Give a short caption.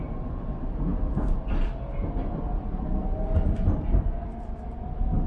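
Metro train carriage running between stations, heard from inside the car: a steady low rumble of wheels on rails, with a whine that rises slightly and irregular clattering knocks.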